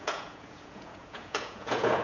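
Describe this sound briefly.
Scattered light knocks and thuds.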